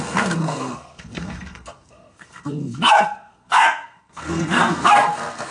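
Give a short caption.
Golden Retriever puppy growling in long wavering stretches, broken up by short, sharp, high barks, as it plays at attacking a spring door stop.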